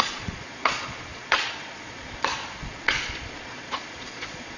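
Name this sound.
tapping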